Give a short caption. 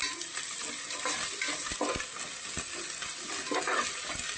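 Sliced onions, green chillies and curry leaves frying in hot oil with freshly added ginger-garlic paste, sizzling steadily. A metal spoon stirs them, scraping and clinking against the metal pot at irregular intervals.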